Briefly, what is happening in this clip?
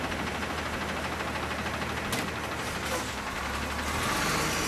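Natural-gas front-loader garbage truck's engine idling.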